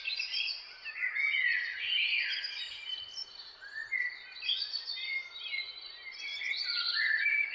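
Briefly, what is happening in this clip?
A dense chorus of many small birds chirping and twittering, with many short calls overlapping and no pause.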